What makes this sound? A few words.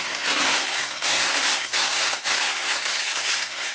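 plastic packaging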